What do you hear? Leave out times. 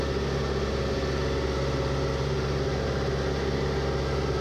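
Compact farm tractor's diesel engine running steadily under load as it drives through a flooded, muddy rice paddy, heard up close from the driver's seat.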